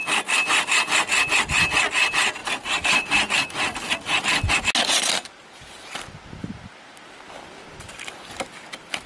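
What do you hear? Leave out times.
Hand saw cutting through a wooden pole in fast back-and-forth strokes. The sawing comes in several bouts.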